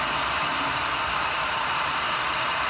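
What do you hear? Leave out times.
Märklin HO-scale model train running on the layout's three-rail track, a steady whirring of wheels and motor.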